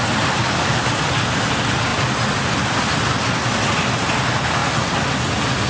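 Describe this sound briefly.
A freight train of open-top wagons rolling past on the rails, a loud steady rumble of wheels on track.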